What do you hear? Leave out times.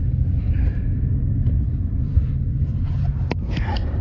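Rustling, scraping and sharp plastic clicks of hands working on wiring and trim under a car's dashboard, over a steady low rumble.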